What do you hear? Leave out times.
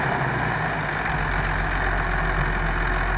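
A large four-wheel-drive tractor's diesel engine running under load as it pulls a mounted reversible plough through the soil.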